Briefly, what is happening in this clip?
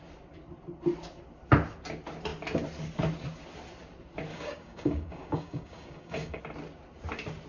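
Belongings being handled and packed by hand.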